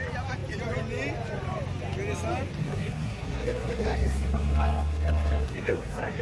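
Many people talking at once over a running vehicle engine. The engine grows louder for about two seconds around the middle.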